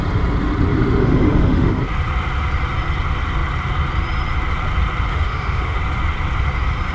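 Steady low rumbling noise. A lower hum drops away about one and a half seconds in, and faint high ticks repeat evenly through it.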